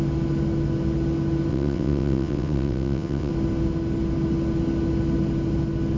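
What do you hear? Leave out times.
Cabin drone of a Boeing 737-700 taxiing, its CFM56 engines at low thrust.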